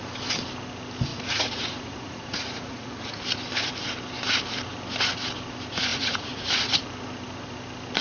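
Dragon Ball GT trading cards sliding against one another as they are flicked through by hand, one card at a time. About a dozen short, soft swishes come roughly twice a second, then stop near the end.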